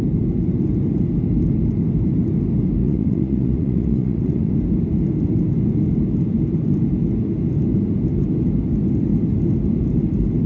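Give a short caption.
Steady low noise of a Boeing 737-800's CFM56 engines and rushing airflow, heard inside the passenger cabin during the climb after takeoff.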